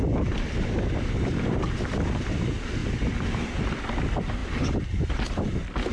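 Wind buffeting the camera microphone over the rumble of a mountain bike's knobby tyres rolling on dry dirt singletrack, with scattered sharp clicks and rattles from the bike over bumps. The sound cuts off suddenly at the very end.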